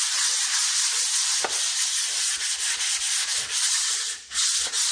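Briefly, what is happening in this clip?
Hand sanding block with sandpaper rubbed in quick back-and-forth strokes over the dried first coat of decorative paint on a window reveal, knocking off the sand grains before the next coat.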